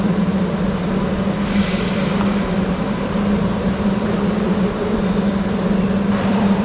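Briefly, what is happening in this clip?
Electric go-kart running: a steady low motor whine, holding nearly one pitch, over a rushing wind and tyre noise.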